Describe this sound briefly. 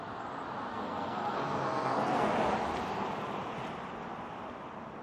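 A road vehicle passing by.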